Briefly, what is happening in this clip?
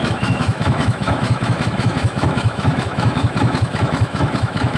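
Small boat engine running steadily with a rapid, even putter.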